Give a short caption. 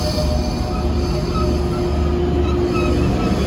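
Tri-Rail bilevel push-pull commuter coaches rolling slowly past as the train brakes to a stop at the platform: a steady low rumble of wheels on rail, with high squealing tones from the wheels and brakes coming and going.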